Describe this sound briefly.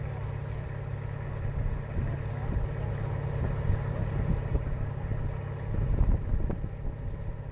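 Farm tractor engine running steadily as it tows a riders' wagon, heard from the wagon behind it, with low rumble.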